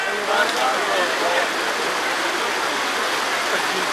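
Rushing stream water over rocks, a steady hiss, with faint indistinct voices over it.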